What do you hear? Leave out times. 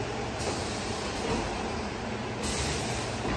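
Automatic film shrink-wrapping machine for bottled water running.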